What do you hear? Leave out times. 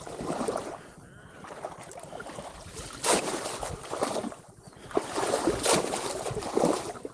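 Splashing of shallow muddy water as a bamboo ottal fish trap is plunged down into it and a person wades on.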